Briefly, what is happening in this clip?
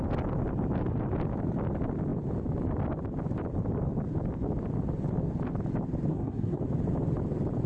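Wind buffeting the microphone of a rider on a moving Yamaha motor scooter, a steady low rush over the scooter's engine and road noise.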